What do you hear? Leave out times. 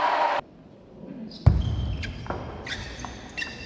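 Table tennis rallies.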